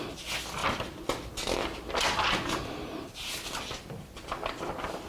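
Pages of an old paper logbook being turned and handled: a series of soft, irregular rustles, the loudest a little before halfway.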